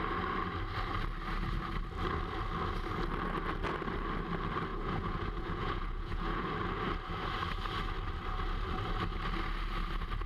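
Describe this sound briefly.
Snowboard sliding and carving over packed snow, picked up by a camera mounted on the board: a continuous rushing scrape that rises and falls as the board turns.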